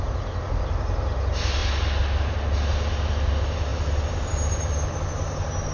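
Diesel locomotive hauling a loaded stone train at low speed, its engine running with a steady low rumble. A short hiss of released air comes about one and a half seconds in, and from about halfway a faint high whine slowly falls in pitch.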